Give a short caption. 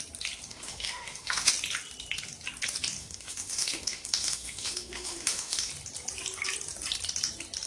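Whole spices (bay leaves, dried red chillies and seeds) sizzling and crackling in hot oil in a kadai, stirred with a wooden spatula.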